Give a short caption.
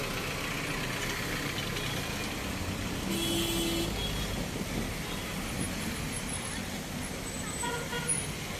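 Road traffic: cars and vans driving past.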